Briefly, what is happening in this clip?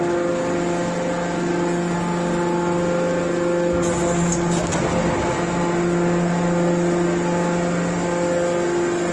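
Hydraulic scrap-metal baler running as it compresses steel turnings: a steady motor and pump hum with a whine.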